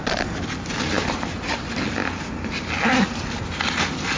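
Pembroke Welsh corgi puppy stirring inside a zipped fabric-and-mesh pet carrier: scattered rustles and scratches, a sharp knock about half a second in, and a short low vocal sound past the middle.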